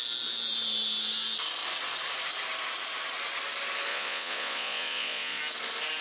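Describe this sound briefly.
Bosch angle grinder with a 60-grit disc running under load, grinding rust pits out of the steel of an old Plumb axe head: a steady, loud grinding noise with a high whine.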